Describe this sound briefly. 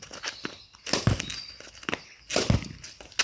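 Tennis ball rallied alone against an upright mattress used as a rebound wall.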